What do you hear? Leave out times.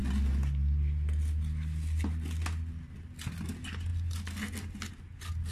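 Plastic hand trowel scraping and prodding around the inside wall of a plastic flower pot, loosening compacted potting soil in a run of short, irregular scrapes and clicks.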